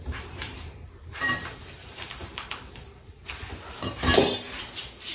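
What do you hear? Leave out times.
Small clicks and knocks of hands working a brass sink P-trap and its fittings.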